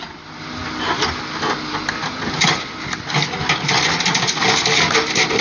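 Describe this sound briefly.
JCB 3CX backhoe loader's diesel engine running steadily while its backhoe bucket pushes and drags steel rebar, the bars clanking and scraping against each other at irregular intervals.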